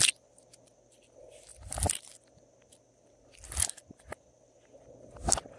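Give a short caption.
Glossy slime being squeezed and pulled by hand, letting out sharp pops and crackles of trapped air.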